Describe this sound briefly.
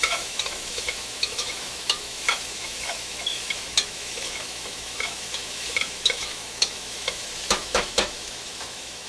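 Diced onions and bell peppers sizzling in hot oil in a pot while a utensil stirs them.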